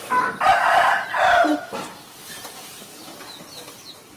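Rooster crowing: one long crow about half a second in, lasting just over a second.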